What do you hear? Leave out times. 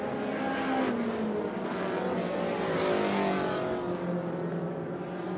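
Several mini stock race cars running laps on a dirt oval, their engine notes rising and falling as they go around the turns.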